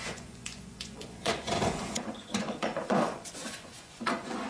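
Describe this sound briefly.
Handling noises: irregular clicks, knocks and rustles.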